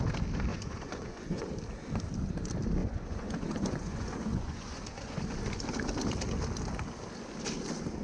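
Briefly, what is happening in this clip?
Mountain bike rolling fast down a loose gravel and stone trail: tyres crunching over the stones and the bike rattling over bumps, with wind rushing over the microphone.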